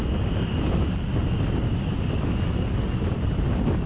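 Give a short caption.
Steady wind noise buffeting the microphone over a continuous low rumble. A faint high whine comes and goes above it.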